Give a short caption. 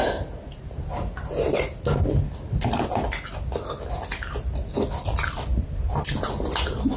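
Close-up chewing and biting of seafood-boil food: irregular short crunches and wet mouth clicks, with no steady rhythm.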